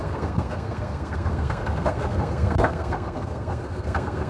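Steady engine and road rumble inside the cabin of a moving bus, with a few short knocks from the cabin about two, three and four seconds in.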